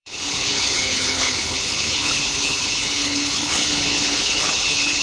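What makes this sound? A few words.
background noise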